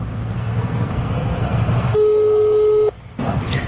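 A mobile phone call ringing out: a single steady ring-back tone lasting about a second, starting about two seconds in and cutting off sharply. Before it there is a steady low background hum.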